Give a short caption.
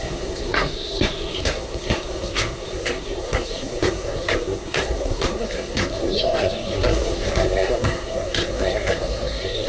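Birds calling outdoors.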